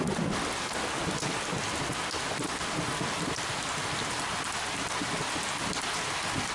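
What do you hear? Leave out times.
Steady rain falling, with scattered sharp drip clicks.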